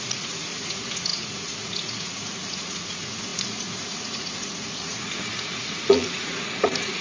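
Sliced onions and garlic sizzling steadily in hot oil in a pan, with small scattered crackles, as they are stirred with a wooden spatula.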